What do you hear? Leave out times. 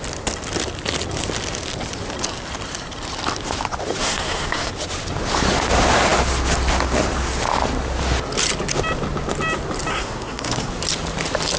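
Soil and dry leaves crunching and crackling as the ground is dug or walked through.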